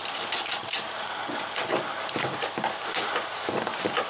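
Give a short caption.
Irregular light metallic clicks and taps as a brass cutting-ring compression union and its nuts are handled and fitted by hand onto the cut metal fuel lines.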